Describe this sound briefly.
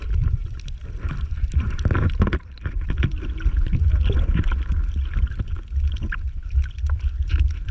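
Muffled underwater sound of shallow sea water picked up by a submerged camera: a dense low rumble of moving water with many small clicks and knocks.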